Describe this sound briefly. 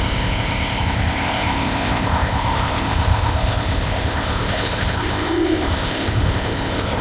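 Mixed freight train cars rolling past.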